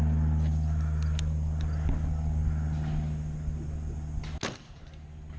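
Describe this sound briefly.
Paintball markers firing.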